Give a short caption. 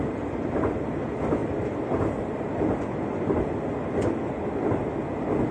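Cabin noise of an X73500 diesel railcar under way: a steady running rumble and hum.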